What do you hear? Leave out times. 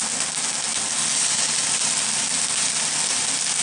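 Sweet shrimp heads sizzling as they roast crisp on aluminium foil in a hot pan: a steady high hiss with scattered sharp crackles.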